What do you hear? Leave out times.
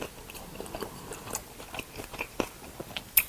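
Close-miked biting and chewing of fresh rice-paper spring rolls filled with shrimp and lettuce: an irregular stream of sharp mouth clicks and crunches.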